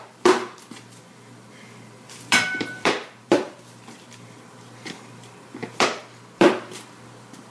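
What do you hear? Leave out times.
Rattan practice sword striking a wrapped wooden pell post.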